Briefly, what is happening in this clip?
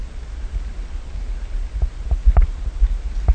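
Small fishing boat rocking on choppy water.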